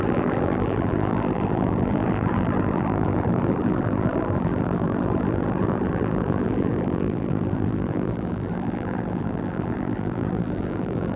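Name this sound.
jet aircraft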